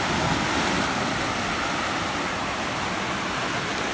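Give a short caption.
Small waves washing and breaking among boulders, the surf swelling and easing in slow surges.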